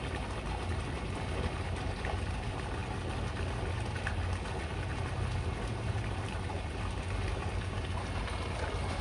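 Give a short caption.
Steady low mechanical hum with an even wash of noise over it, like a motor or pump running.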